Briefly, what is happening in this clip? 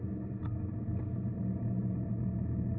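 Motorcycle engine running at steady cruising speed with wind noise, heard from behind the windscreen, with a few brief sharp clicks.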